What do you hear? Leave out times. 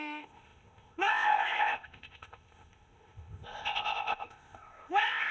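Goats bleating repeatedly.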